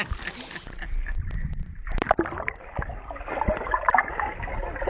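Pool water splashing around a swimming child, turning muffled about a second in as the camera's microphone goes under the surface. After that comes a low churning with many small bubble pops and clicks.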